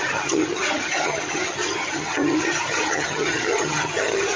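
Black plastic slotted spatula stirring chicken pieces in a milky broth in a stainless steel pan: soft sloshing of the liquid with a few light taps against the pan.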